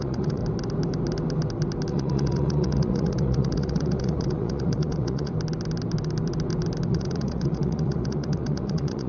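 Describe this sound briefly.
A car driving at a steady pace, heard from inside the cabin: a continuous low hum of engine and road noise that does not change.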